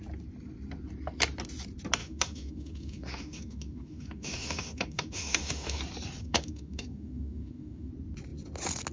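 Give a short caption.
Paper and packaging being handled: rustling and crinkling of a toy pack's paper insert.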